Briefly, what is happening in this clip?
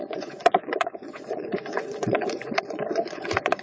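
Underwater sound over a coral reef picked up by a phone's microphone: a constant dense crackle of sharp clicks over a muffled low rumble.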